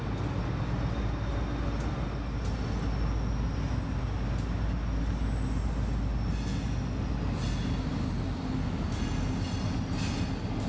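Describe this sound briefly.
Diesel locomotives rumble low as they pull a freight train of loaded autorack cars slowly through track switches, with the wheels clicking over the rail joints and frogs.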